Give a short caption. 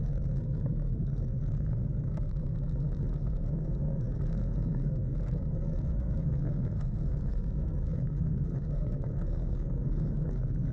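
Steady wind rush buffeting the camera microphone, with road noise, as a Brompton folding bicycle coasts fast down a paved road.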